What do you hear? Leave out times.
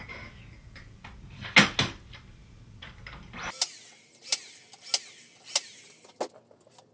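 Nail gun firing a run of brads through flexible bender board into the edge of a round plywood top.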